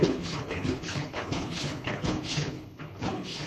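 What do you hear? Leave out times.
1928 Beijer 13 hp single-cylinder two-stroke hot-bulb oil engine running slowly with an even beat of firing knocks over a low hum. Its fuel pump is turned down but it is still turning over, a little too fast to settle into rocking back and forth at 0 RPM.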